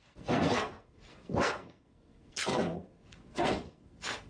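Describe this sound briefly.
A man's screams and shouts, heavily distorted by the 'G-Major' meme pitch-shift effect.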